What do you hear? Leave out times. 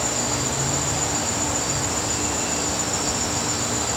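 Garden crickets chirping: a steady, unbroken high-pitched trill.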